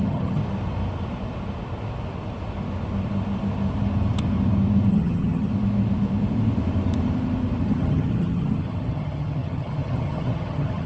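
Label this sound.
road traffic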